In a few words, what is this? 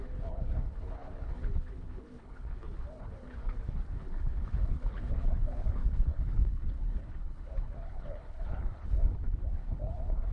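wind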